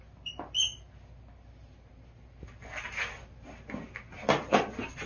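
A small poodle scratching and rustling at its padded floor mat and bedding as it paws and noses into them, a series of scratchy strokes starting about halfway through. Near the start come a couple of short, high squeaks.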